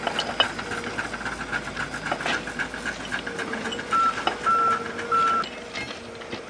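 A vehicle reversing alarm beeping steadily at one pitch, about two beeps a second, stopping about five and a half seconds in. A few sharp metal clinks from tools and bolts on the rail joint.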